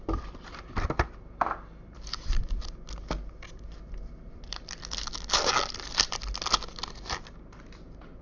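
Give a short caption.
Plastic wrapping and foil card packs being ripped and crinkled as a box of hockey cards is opened, in repeated bursts of tearing.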